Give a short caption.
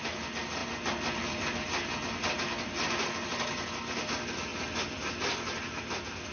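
Table saw blade cutting into a spinning teak post in a table-saw lathe jig, the post turned by a cordless drill: a steady, continuous cutting noise with the saw and drill running.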